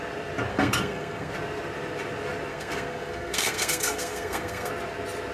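A few light metallic clinks and scrapes of 2.5-inch exhaust tubing being slid into place during a mock-up: a couple about half a second in and a short cluster around three and a half seconds in, over a faint steady hum.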